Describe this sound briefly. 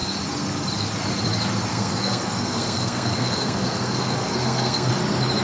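Crickets chirping: a steady run of short, high, evenly repeated chirps over a continuous high insect hiss.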